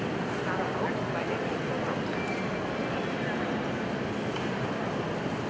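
Steady background noise of a large indoor arena, with an indistinct murmur of spectators' voices.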